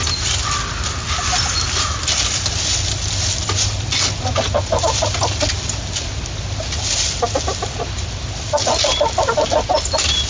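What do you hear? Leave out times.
Hens, Buff Orpingtons among them, clucking softly in short bursts.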